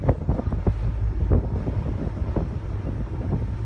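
Motorboat under way at speed: a steady low rumble from the boat, with wind buffeting the microphone in uneven gusts and the wake churning.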